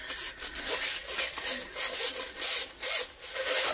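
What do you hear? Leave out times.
A diamond-painting canvas with its plastic cover film being rolled the opposite way on a tabletop to flatten it: soft, uneven rubbing and rustling of the film and canvas.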